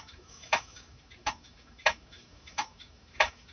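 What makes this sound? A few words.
clock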